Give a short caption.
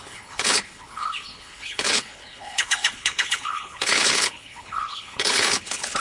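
White-bellied treepies calling during courtship.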